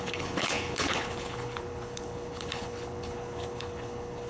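Plastic gasket packaging crinkling and crackling in gloved hands as the packet is opened, with two sharper crackles about half a second and a second in, then a few light ticks, over a faint steady hum.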